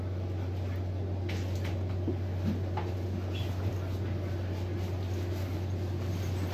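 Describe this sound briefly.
Inside a STIB TNG tram.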